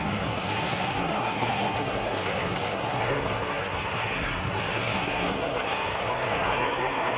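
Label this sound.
jet engine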